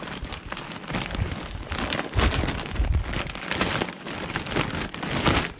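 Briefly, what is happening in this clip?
Potting compost being scooped and filled into a plastic plant pot: dense crackling and rustling of crumbly soil.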